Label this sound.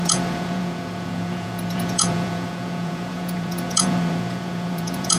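computer mouse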